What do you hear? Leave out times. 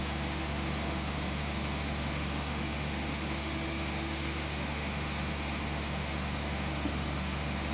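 Large band sawmill running steadily: an even machine drone with a constant low hum that does not change.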